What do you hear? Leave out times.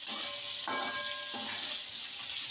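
Chopped okra, tomato and garlic sizzling in hot oil in a kadai while being stir-fried, a steady high hiss.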